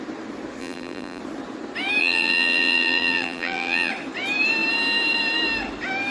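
A cat meowing: two long, level meows of about a second and a half, each followed by a short one.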